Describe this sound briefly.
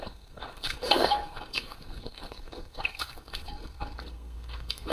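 Close-miked mukbang eating sounds: chewing and crunching, with wooden chopsticks clinking and scraping against a ceramic bowl of spicy broth in a run of short clicks.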